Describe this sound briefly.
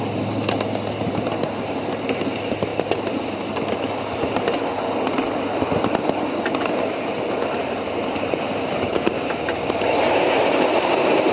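Ride-on miniature railway train running along its track.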